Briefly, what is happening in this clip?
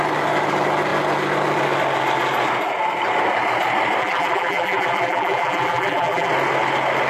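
Old forklift's engine running at raised revs while its hydraulic lift is worked from the control lever.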